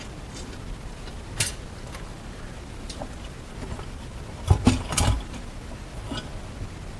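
Handling noises from a car's engine computer (PCM) and its metal mounting bracket being turned over and set down on a workbench: a sharp click about one and a half seconds in, a few faint ticks, and a louder cluster of knocks about four and a half seconds in.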